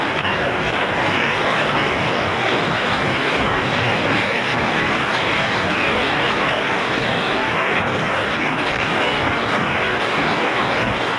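Steady, loud rush of wind blasting the microphone together with the water rushing past a speedboat running at high speed; no engine note stands out.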